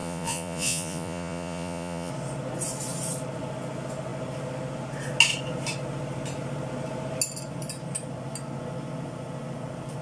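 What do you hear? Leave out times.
Metal spoon and fork clinking and scraping against an aluminium pressure cooker pot as food is stirred, with a few sharp clinks scattered through, over a steady low hum.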